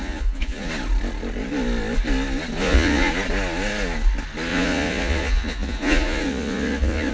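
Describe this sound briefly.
KTM dirt bike engine revving up and dropping back again and again as the rider works the throttle along a tight woods trail, with a steady low rumble of wind underneath.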